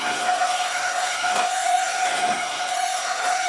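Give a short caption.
Upright vacuum cleaner running steadily, its motor holding one constant high whine over a rushing hiss.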